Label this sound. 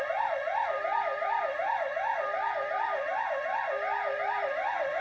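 siren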